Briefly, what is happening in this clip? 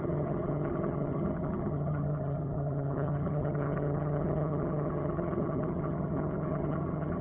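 A vehicle engine running on the move, its pitch climbing slowly as it gathers speed.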